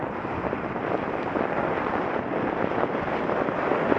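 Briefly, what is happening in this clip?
Wind buffeting the microphone of a bicycle-mounted camera while riding: a loud, steady rush broken by many short crackles.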